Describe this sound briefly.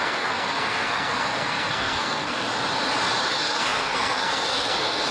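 Jet airliner engines running: a steady, wide rush of noise, with a faint high tone gliding slowly down late on.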